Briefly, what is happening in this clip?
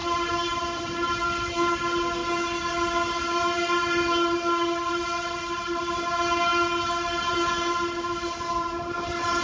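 Horn of an EMD G22 diesel locomotive blowing one steady, unbroken note, over the low rumble of the engine and the train rolling slowly on the track.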